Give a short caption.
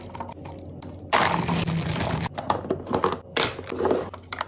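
Clear plastic produce storage containers handled on a granite countertop: many sharp clicks and taps of the bin, vented tray and lid, with a few short rustling stretches as broccoli florets go into the container.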